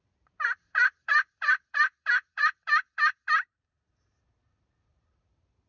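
Turkey call giving a series of about ten loud, evenly spaced hen yelps, about three a second, in a sequence used to call in gobblers.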